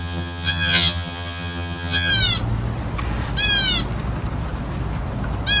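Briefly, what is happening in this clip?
Caged finches calling.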